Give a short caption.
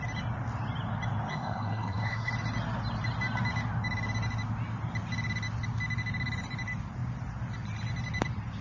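Handheld metal-detecting pinpointer beeping in short, high-pitched pulses as it is probed through a dug plug of soil, the beeps coming in quicker runs at times: the sign of metal close to its tip. A low steady hum runs underneath.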